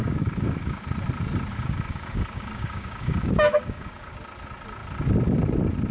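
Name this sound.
vehicle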